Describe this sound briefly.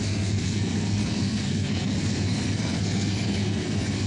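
Freight train with a diesel locomotive passing: a steady engine drone under the rumble and clatter of log-laden timber wagons rolling over the rails.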